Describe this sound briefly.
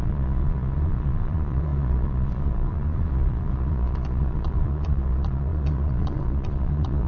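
In-cabin noise of a Volkswagen Golf 8 with the 2.0 TDI four-cylinder diesel cruising on a motorway: a steady low rumble of engine, tyres and road.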